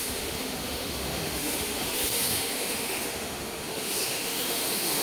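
Radio-controlled drift cars running: electric motors whining and tyres sliding over a smooth floor, with a whine rising in pitch about two seconds in and again about four seconds in.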